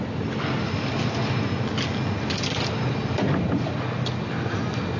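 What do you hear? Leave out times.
Steady vehicle rumble, like traffic.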